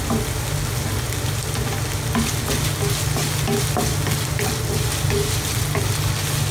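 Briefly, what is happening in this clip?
Ground beef with garlic and onion sizzling in a frying pan, stirred steadily with a wooden spatula that scrapes and clicks against the pan.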